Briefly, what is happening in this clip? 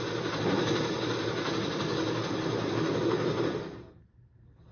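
Steam locomotive running at speed.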